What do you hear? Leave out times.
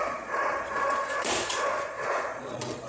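Cardboard set-top box carton being handled and its lid flap pulled open.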